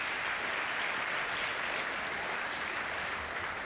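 Audience applauding, a steady patter of many hands clapping that eases off slightly near the end.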